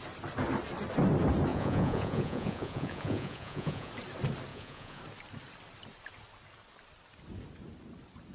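Thunder rumbling loudly about a second in and slowly dying away over several seconds, with a fainter rumble near the end, over steady rain.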